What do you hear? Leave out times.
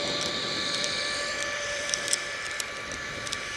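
Skis sliding and scraping over packed snow, heard with wind noise on a camera worn by the skier.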